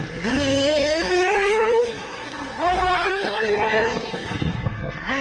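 Small nitro glow engine of a radio-controlled car revving as it is driven. The pitch climbs for about a second and a half, drops, then climbs again more slowly near the middle, with shorter quick blips of throttle near the end.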